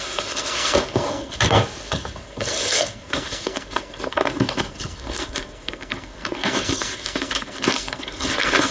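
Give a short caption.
Cardboard packaging being handled: the inner box slid out of its sleeve and turned over.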